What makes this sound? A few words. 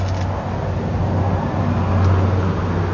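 handling noise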